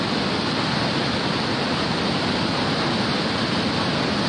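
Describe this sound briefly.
Loud, steady rush of white water from a mountain stream cascading over boulders.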